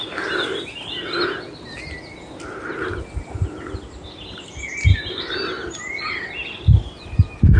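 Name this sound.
chicken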